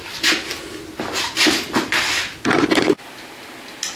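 A handful of short rustling and clattering handling noises, about five in under three seconds, then an abrupt cut to quiet room tone.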